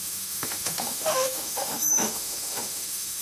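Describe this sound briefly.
Hot-oil tempering of mustard seeds, dried red chillies, shallots and curry leaves sizzling in a small kadai.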